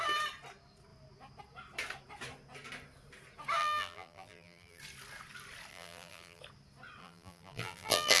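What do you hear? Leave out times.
A chicken calling over and over.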